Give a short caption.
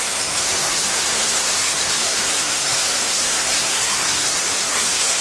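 Creek water rushing and splashing over rocks in small cascades.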